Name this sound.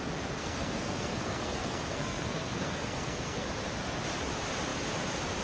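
river rapids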